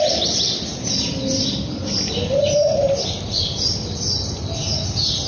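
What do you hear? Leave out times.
Birds chirping in rapid high trills.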